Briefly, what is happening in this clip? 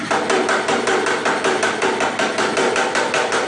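Pneumatic power hammer forging a red-hot bar.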